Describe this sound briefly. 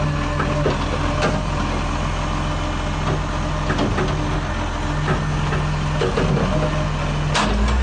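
Dennis side-loader garbage truck at work: the diesel engine runs steadily.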